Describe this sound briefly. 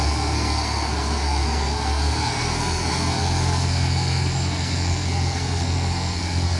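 Irish Rail 29000 class diesel multiple unit running at the platform: a steady diesel idle with a pulsing low beat for the first two-thirds.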